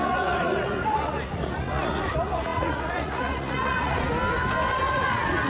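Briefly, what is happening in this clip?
Soccer spectators shouting and cheering, with many voices overlapping throughout.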